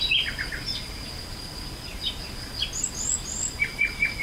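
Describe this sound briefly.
Birds singing.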